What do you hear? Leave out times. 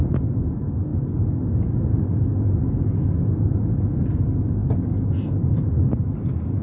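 Steady low rumble of a car's engine and tyres heard from inside the cabin while driving.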